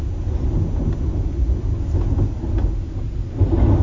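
Steady low background rumble with a few faint light taps as small paper pieces are pressed down on the craft mat by hand.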